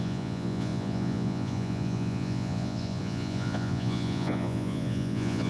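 Outdoor ambience: a steady low rumble, with a few faint clicks and a short chirp about three and a half seconds in.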